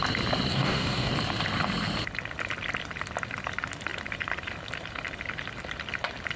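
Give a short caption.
Food cooking over heat.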